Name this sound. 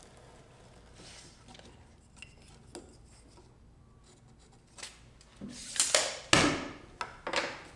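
impact driver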